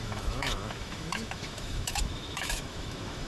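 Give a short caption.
Meat being tipped into a pot of boiling herb broth, with about six sharp clinks of a utensil against the pot over a steady low background.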